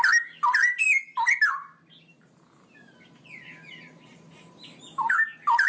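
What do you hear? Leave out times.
Straw-headed bulbul singing its rich, bubbling warble.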